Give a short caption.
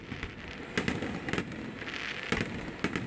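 Aerial fireworks shells bursting in a rapid, irregular barrage.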